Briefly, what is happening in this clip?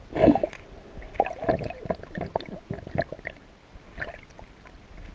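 Muffled water sounds heard through a camera's underwater housing.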